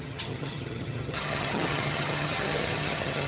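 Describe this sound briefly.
Workshop machinery noise: a steady low hum with a few sharp knocks.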